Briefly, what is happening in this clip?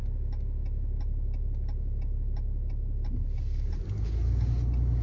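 Ram 2500 pickup's engine running, heard from inside the cab, with light regular ticking over a steady low rumble.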